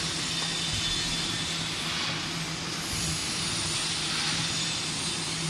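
Automatic single-cup packing machine and its infeed conveyor running: a steady low mechanical hum under a constant hiss.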